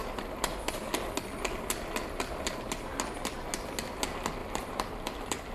Zhuwei Station, New Taipei City - In subway stations